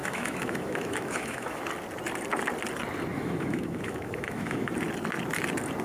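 Steady wind rumble on the microphone, with a few faint clicks about two and a half seconds in and again near the end.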